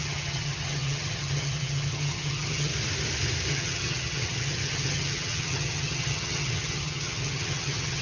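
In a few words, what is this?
car engine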